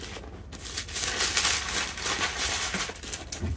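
Tissue paper rustling as it is unfolded and pulled back inside a cardboard gift box, starting about half a second in.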